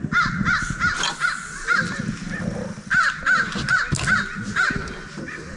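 A bird calling in two quick runs of short, repeated calls, about four a second, with a couple of sharp knocks in between.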